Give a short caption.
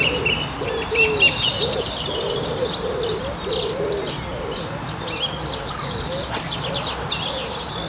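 Wild birds chirping and singing, many short calls overlapping, over a steady outdoor background hiss.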